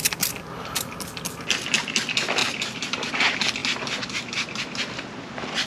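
Trigger spray bottle misting water onto a bicycle in several short squirts, mixed with irregular small clicks and crackles from handling.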